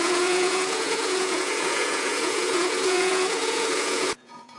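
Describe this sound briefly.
Belt grinder running as grooves are ground across a steel billet to cut a ladder pattern.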